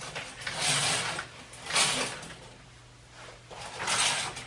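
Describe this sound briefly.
Double shower curtain hooks sliding and scraping along a metal curtain rod, with the fabric curtain rustling, in several short swishes.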